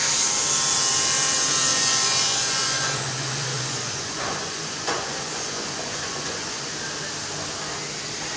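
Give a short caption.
Weinig Conturex woodworking CNC machining centre cutting timber.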